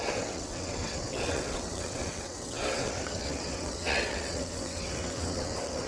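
A cyclist's faint breaths, roughly once a second at first, as he catches his breath after a hard stretch, over a steady rumble of wind on the microphone.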